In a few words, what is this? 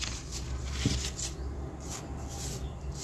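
paper banknotes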